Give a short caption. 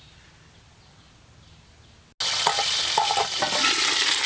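Loud, steady sizzling and crackling of a whole chicken roasting in an aluminium pot on a bed of sugarcane.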